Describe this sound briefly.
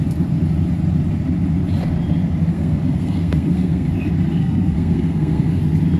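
A steady, even low hum from a motor or engine running, with a few faint ticks.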